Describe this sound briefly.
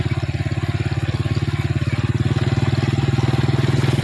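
Small motorcycle engine running steadily at a constant speed while riding, with a fast, even putter.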